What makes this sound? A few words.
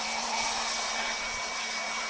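electric blower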